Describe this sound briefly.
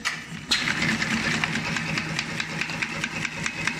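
Broom tufting machine running, its tufting head punching bristle tufts into a broom block in rapid, steady clacking strokes over a low hum.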